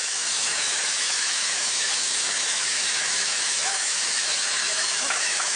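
A loud, steady hiss with no beat or tone to it.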